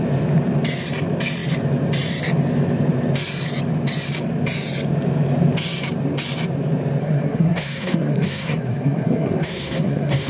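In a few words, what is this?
paint sprayer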